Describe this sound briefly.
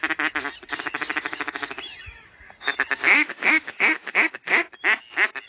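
Ducks quacking: a fast chattering run of calls.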